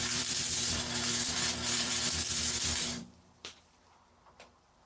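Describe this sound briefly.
Arc welding.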